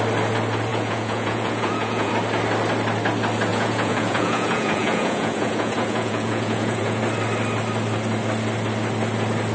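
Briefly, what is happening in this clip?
Petkus 541 seed cleaner running steadily: a low machine hum over an even rushing noise, the hum wavering now and then.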